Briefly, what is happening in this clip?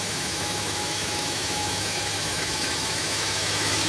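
Home-built band sawmill running, its blade cutting lengthwise through a log: a steady, loud mix of motor and drive hum with the hiss of the saw in the wood.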